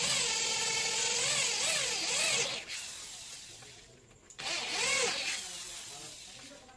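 Cordless drill boring into a 15 mm rubberwood panel, the motor's pitch dipping and rising as it bites, stopping about two and a half seconds in. The drill runs again briefly about four and a half seconds in.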